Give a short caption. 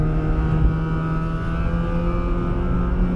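Spec Miata's 1.8-litre four-cylinder engine, heard from inside the cabin.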